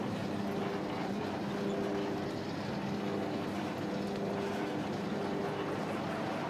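Spring roll and samosa sheet machine running: steady mechanical noise from its motor, rollers and conveyor belt, with a low hum.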